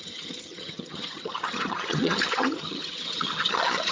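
A hooked cutthroat trout splashing and thrashing at the water's surface as it is reeled in toward the bank. The irregular splashes and gurgles start about half a second in and grow louder.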